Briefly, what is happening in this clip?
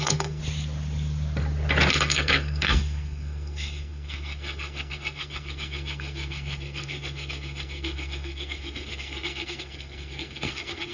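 Pencil scratching on sketchbook paper in quick repeated shading strokes.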